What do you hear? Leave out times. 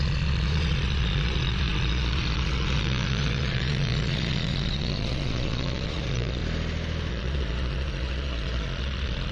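John Deere tractor's diesel engine running steadily under load while pulling a rotary tiller through dry soil.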